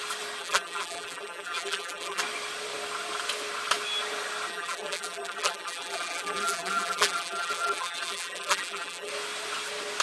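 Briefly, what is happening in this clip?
Small wooden end-grain blocks clicking and knocking as they are set down one after another into a glue-up frame, many short sharp knocks at an irregular pace, over a steady background hum.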